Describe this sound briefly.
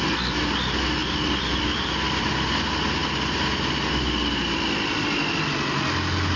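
Massey Ferguson 1080 tractor's diesel engine running loudly and steadily.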